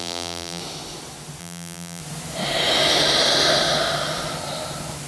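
A man breathing slowly and audibly through the nose: a faint breath lasting under two seconds, then a longer, louder one starting about two seconds in.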